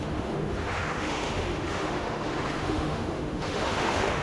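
Small waves washing up and draining back over a shingle beach, swelling into a hiss about half a second in and again near the end, with wind on the microphone.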